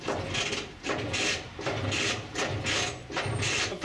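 Piaggio Ape 400R engine being cranked over again and again, each turn a short rasping stroke, about two or three a second. It turns without catching and running.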